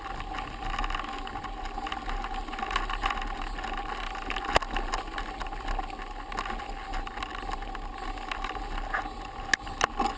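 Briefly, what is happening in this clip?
Mountain bike riding over a dirt forest road.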